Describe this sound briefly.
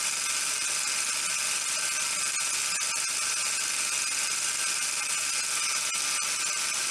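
A steady, unchanging mechanical whir with hiss, like a small motor running, with a few faint clicks.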